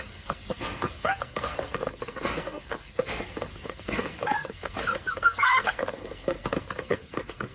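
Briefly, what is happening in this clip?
Backyard chickens pecking feed off bare dirt: a quick, uneven patter of beak taps with soft clucking underneath.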